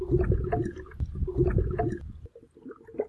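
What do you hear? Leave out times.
Irregular gurgling, bubbling sounds in uneven bursts with short gaps, with a few sharp clicks among them.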